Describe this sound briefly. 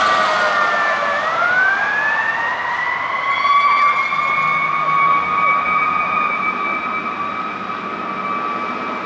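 Fire apparatus siren wailing.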